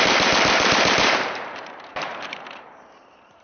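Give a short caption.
Tippmann Armory hand-cranked 9mm Gatling gun firing rapid, continuous strings of shots, as fast as the crank is turned.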